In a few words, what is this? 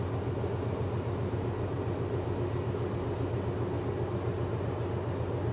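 ship engine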